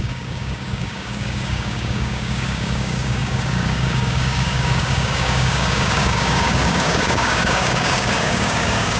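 Kubota L4508 tractor's diesel engine running steadily while it pulls a rice-straw round baler, with the baler's mechanical rattle on top. It grows louder as the tractor comes close, about halfway through, then eases off a little as it moves past.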